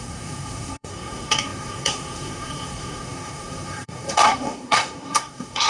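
Metal clanking against a pressure cooker pot: about five sharp, ringing knocks in the last two seconds. Before that there is only a faint steady hum with a couple of small clicks.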